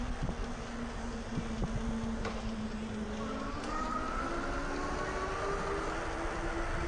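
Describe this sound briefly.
Electric bike's hub motor whining.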